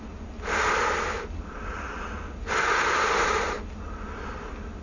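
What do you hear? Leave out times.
A person breathing heavily through a Prescient X NanoMask elastomeric respirator while cupping both hands around the mask's edges in a face-seal check.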